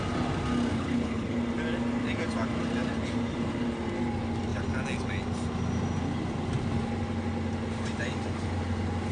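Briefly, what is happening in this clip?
Bus engine running, heard from inside the passenger cabin as a steady low drone with faint rattles from the body.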